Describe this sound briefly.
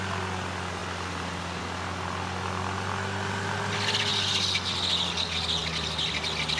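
Yamaha 150 hp aircraft-conversion engine on a gyrocopter, turning its propeller through a Mohawk Silent Drive reduction drive, running on the ground.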